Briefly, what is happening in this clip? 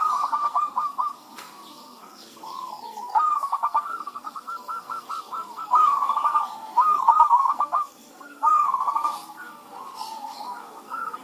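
Zebra doves (perkutut) singing and answering one another.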